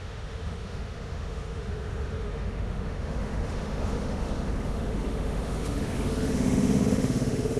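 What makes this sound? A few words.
locomotive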